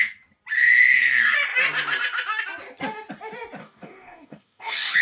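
Baby laughing: a high squeal, then a run of quick belly laughs, and another rising squeal near the end.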